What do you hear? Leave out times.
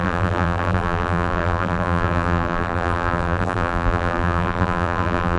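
Steady road and tyre noise of a car driving, heard from inside the cabin through a dashcam's microphone, with a faint steady hum.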